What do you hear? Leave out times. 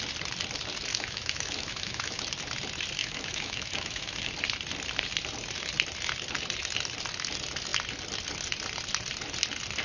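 Steady rain falling: an even hiss with many separate drop ticks scattered through it.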